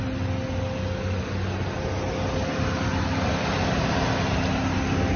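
A car engine idling, a steady low hum. A wider rushing noise swells in the middle and eases near the end.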